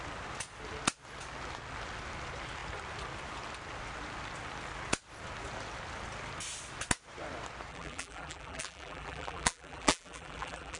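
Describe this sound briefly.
Sharp cracks of PCP air rifles firing on a benchrest line.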